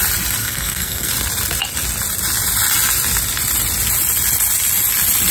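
Pork and pineapple on a vertical al pastor spit sizzling over a hot gas grill as marinade is brushed on: a steady hiss, with one sharp click about one and a half seconds in.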